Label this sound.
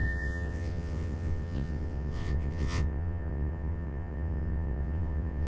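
car interior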